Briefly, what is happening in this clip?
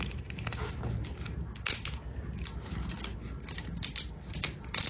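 Light clicks and crinkles of small plastic Beyblade parts and plastic wrapping being handled.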